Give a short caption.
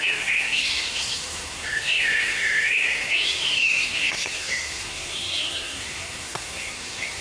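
Woodland songbirds singing: quick warbling phrases in two bouts, with a thin repeated note between them.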